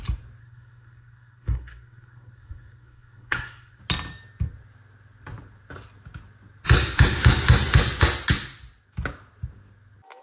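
Small steel gun parts and hand tools clicking and knocking on a rubber bench mat as a double-barrel shotgun's trigger and safety mechanism is taken apart, then a quick run of about eight sharp metal taps, roughly five a second, about six and a half seconds in.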